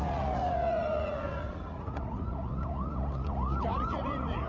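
Police car sirens: a wail falling in pitch over the first second and a half or so, then a fast yelp of about three up-and-down sweeps a second, over a low rumble.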